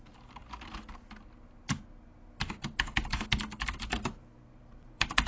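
Computer keyboard typing in runs of key clicks: faint scattered taps at first, a single keystroke near two seconds in, a fast run of keystrokes through the middle, and a short final burst near the end.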